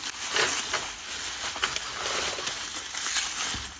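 Foam packing peanuts and plastic bubble wrap rustling and crunching as gloved hands dig through a cardboard box, with scattered small clicks.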